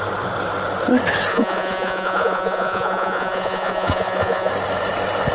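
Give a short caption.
An Omron CompAIR compressor nebulizer switched on and running: a steady electric compressor hum with a hiss of air, holding level.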